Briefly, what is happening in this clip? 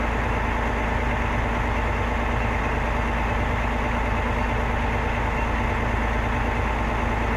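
A heavy engine idling steadily and loudly.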